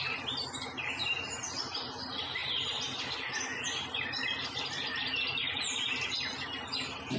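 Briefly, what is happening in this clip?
Several songbirds singing and chirping in a dense, continuous chorus of short, high twittering phrases.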